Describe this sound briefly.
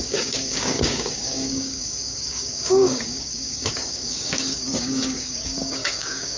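Steady high-pitched chorus of insects such as crickets.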